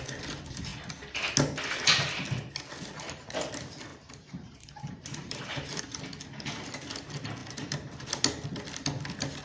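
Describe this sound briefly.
Wooden beads of a toy abacus clicking and clacking irregularly as a raccoon paws and pushes them along the rods, with a few louder knocks.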